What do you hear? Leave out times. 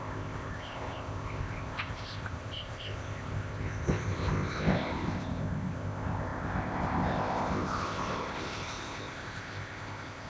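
Road traffic going by: vehicles swell past and fade away several times over a steady rumble.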